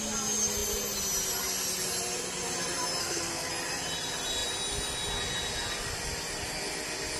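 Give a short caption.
Steady mixed din of a street procession: voices with long, drawn-out held tones running over them.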